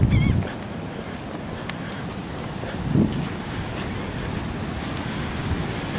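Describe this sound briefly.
Steady rushing noise of ocean surf and light wind.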